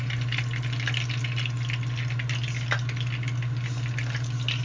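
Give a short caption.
Lumpia (spring rolls) frying in hot oil in a pan, a continuous sizzle full of fine crackles, over a steady low hum.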